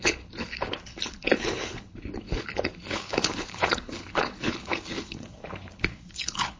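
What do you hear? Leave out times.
Close-miked chewing and crunching of crispy, sauce-glazed Korean yangnyeom fried chicken, with wet, sticky mouth sounds and a steady run of crackles.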